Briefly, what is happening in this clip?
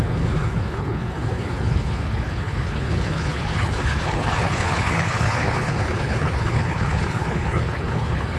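Steady low road and engine rumble inside a car's cabin at motorway speed. The tyre and wind hiss swells up and fades several times as other traffic goes by.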